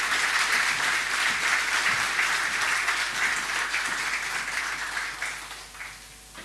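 Audience applauding, steady at first and then dying away near the end.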